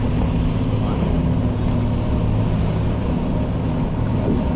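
Boat engine idling with a steady low hum, and a brief thump about four and a half seconds in.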